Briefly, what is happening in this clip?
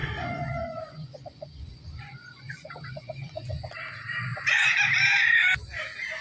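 Gamefowl roosters crowing.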